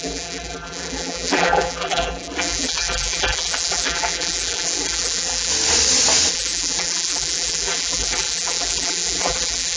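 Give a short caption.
Chopped ridge gourd frying in oil in an iron kadai, stirred with a spatula that scrapes and clinks against the pan.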